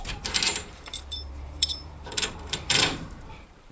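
Irregular small metallic clicks and clinks as a steel mounting bracket and its bolts are handled and set against a metal greenhouse door frame.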